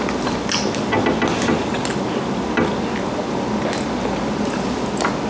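Fork clicking and scraping against a clear plastic food container as food is scooped up, a few light taps spread out, with a small cluster about a second in.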